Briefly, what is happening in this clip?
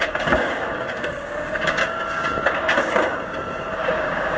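Automated side-loader garbage truck running and pulling forward to the next bins.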